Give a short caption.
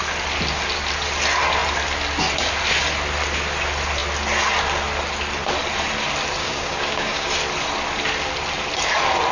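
Bananas deep-frying in hot oil with brown sugar in a metal wok: a steady sizzle while the sugar caramelizes into a latik coating. A metal spatula scrapes and knocks against the pan in short strokes now and then as the bananas are stirred and turned.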